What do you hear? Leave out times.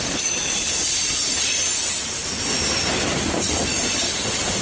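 Loaded coal hopper cars of a freight train rolling past, steel wheels clacking over the rail joints, with high-pitched wheel squeal coming and going.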